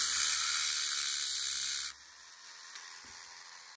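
Handheld rotary tool with a small grinding stone grinding a shell in a dish of water: a loud, harsh hiss over a low motor hum, which stops about two seconds in.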